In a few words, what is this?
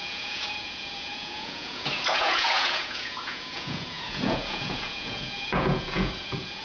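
sponge and tile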